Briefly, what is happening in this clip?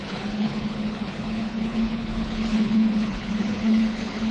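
A steady low mechanical hum, like a motor or engine running, over a background of even noise.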